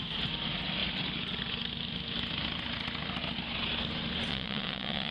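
Motorcycles riding past one after another, their engines running steadily as they go by.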